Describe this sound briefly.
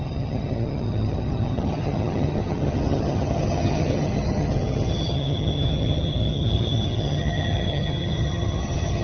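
A freight train of autorack cars rolling past on the rails: a continuous heavy rumble of wheels on track, with thin, high wheel squeals that come and go above it.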